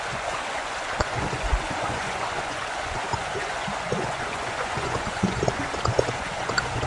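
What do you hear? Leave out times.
A creek flowing steadily, with a few brief, sharper sounds scattered through it.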